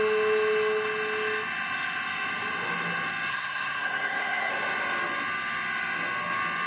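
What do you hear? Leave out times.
CNC router spindle driving a 6 mm carbide end mill, milling 304 stainless steel: a steady high-pitched whine made of several tones.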